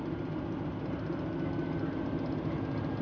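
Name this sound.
diesel locomotive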